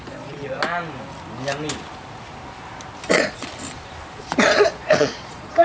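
A person's voice in a handful of short, separate bursts, brief grunts or exclamations rather than sentences, spread through the few seconds.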